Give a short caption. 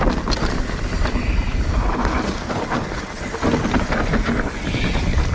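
Mountain bike riding fast down a dirt trail: wind buffeting the camera microphone, with tyres rolling on the ground and frequent knocks and rattles from the bike over bumps.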